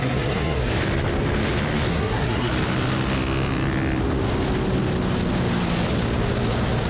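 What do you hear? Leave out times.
Ohvale 110M minibike's small single-cylinder four-stroke engine at race pace.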